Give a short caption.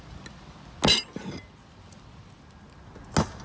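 A handful of sharp knocks and clinks of hard objects struck or set down.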